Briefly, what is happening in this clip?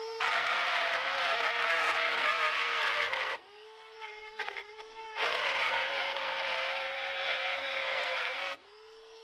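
Ryobi 18V cordless router trimming the edge of OSB sheathing flush at a corner.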